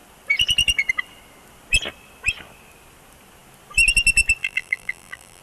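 Bald eagle calling close by: a rapid run of high, sharp chirping notes, two single notes, then a second rapid run whose last notes fall in pitch.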